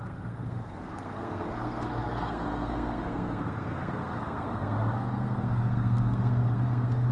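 A motor vehicle's engine hum swelling and growing louder through the second half, with a steady low drone that peaks near the end. A few faint clicks from a screwdriver working a brass mortise lock cylinder.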